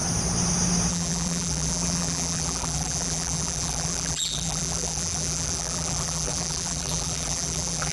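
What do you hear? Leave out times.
Tropical scrub-jungle ambience: a steady high-pitched drone of insects with scattered bird chirps.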